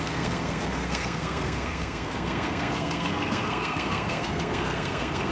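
Excavator diesel engine running hard under load while an Xcentric Ripper JGXR40 vibrating ripper attachment hammers into limestone, a steady heavy machine sound with a rapid rattling clatter over it.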